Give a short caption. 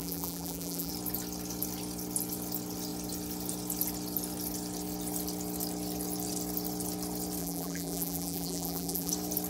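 Air-driven sponge filters bubbling steadily in an aquarium tub, with fine crackling of bursting bubbles over the steady low hum of the air pump.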